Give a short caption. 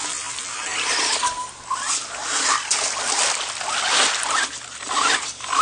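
Electric RC cars churning through a muddy puddle: motor whine rising and falling with the throttle over splashing water and spraying mud.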